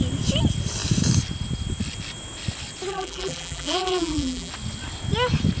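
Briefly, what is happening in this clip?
A man's wordless vocal sounds: short pitched calls that glide up and down.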